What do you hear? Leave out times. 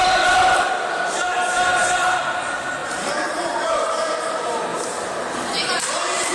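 Coaches and spectators shouting encouragement, the voices echoing in a gymnasium, with thumps of wrestlers hitting the mat.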